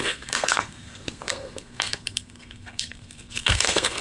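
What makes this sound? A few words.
plastic and paper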